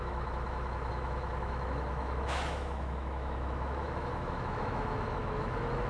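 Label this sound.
truck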